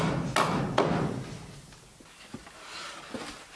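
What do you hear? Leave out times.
Hammer driving nails through rough-sawn live-edge siding boards into a log-pole frame.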